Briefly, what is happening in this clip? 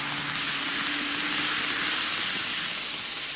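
N-gauge model train, a 12-car Micro Ace Keikyu 2100-series formation, running on TOMIX canted track: a steady whir and hiss of wheels and motor with quick clicks over the rail joints, growing louder as it approaches.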